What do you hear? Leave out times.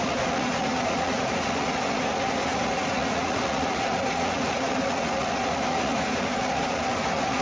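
Steady mechanical hum of a fan, unchanging throughout.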